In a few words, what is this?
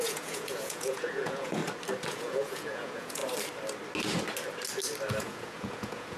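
clicks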